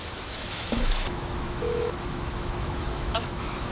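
A phone call on the line: a faint steady phone tone over outdoor background noise. It is preceded by a bump about a second in.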